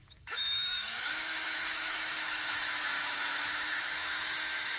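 Cordless drill with an extension bit driving a screw into the plastic effluent-filter housing. The motor starts about half a second in, speeds up a little, then runs steadily.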